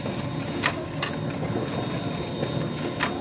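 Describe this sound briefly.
Canon photocopier printing copies.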